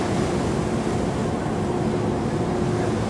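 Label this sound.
ship horn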